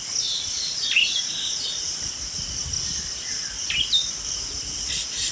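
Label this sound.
birds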